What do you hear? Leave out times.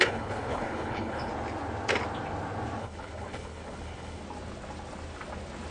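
Plastic kitchenware set down on a plastic dish-drainer tray.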